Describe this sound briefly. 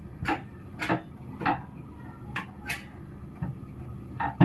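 Rolling pin knocking and clacking on a round chapati rolling board as chapati dough is rolled out.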